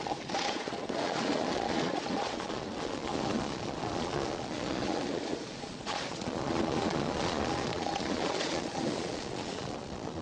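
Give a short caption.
Wind buffeting the microphone and snow hissing underfoot during a fast descent through powder.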